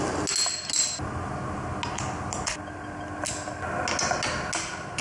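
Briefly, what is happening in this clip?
Irregular sharp metallic clicks and clinks of a socket, extension bar and ratchet being fitted together and handled to take out a small motorcycle engine's spark plug.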